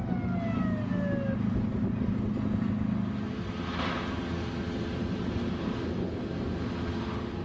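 Off-road race truck engine whose pitch falls steadily over about two seconds as the truck pulls away, over a steady low rumble of engines. A short rushing noise comes about halfway through.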